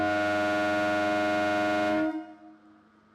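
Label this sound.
train horn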